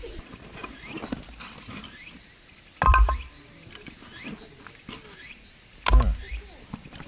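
Pieces of split firewood dropped onto a woodpile, two sharp wooden knocks about three seconds apart, each with a short ring.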